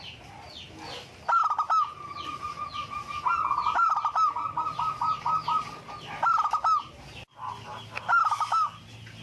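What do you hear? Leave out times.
Zebra dove (perkutut) cooing.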